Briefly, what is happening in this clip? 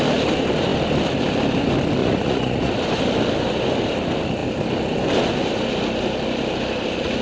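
Off-road vehicle's engine running at a steady pace while riding a dirt trail, under a constant rush of wind noise.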